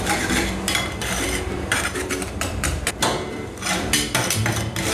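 Two metal spatulas chopping and scraping on a frozen stainless-steel ice-cream-roll pan: a quick, irregular run of sharp metal clacks and scrapes as the coffee mixture freezes on the plate and is chopped up.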